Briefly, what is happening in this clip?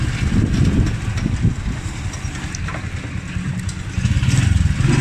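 A small vehicle's engine running while riding along a road, heavy with low rumble from wind and the road.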